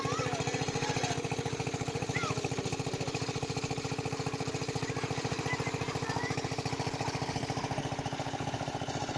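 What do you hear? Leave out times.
A small engine running steadily with a fast, even chugging.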